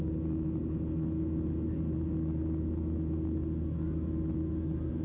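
Steady in-flight cabin drone of a Boeing 737-700, its CFM56-7B turbofan engines and airflow heard from inside the cabin: a constant low hum with a held mid-pitched tone over it.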